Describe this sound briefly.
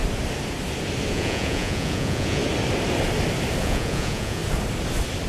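Storm wind buffeting the microphone in irregular gusts, over the steady rush of rough, breaking sea.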